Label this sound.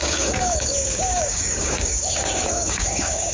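bird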